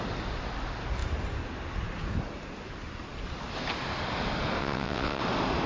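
Ocean surf breaking and washing up a sandy beach, with wind buffeting the microphone. About three and a half seconds in, a wave's wash rushes up and the sound grows louder.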